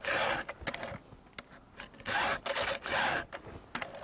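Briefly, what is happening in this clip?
Hand-filing chainsaw chain cutters with a Stihl file guide that holds a round and a flat file together.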